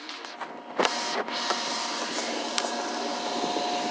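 A small electric motor running steadily with a constant whine, with a few short knocks about a second in and again near three seconds.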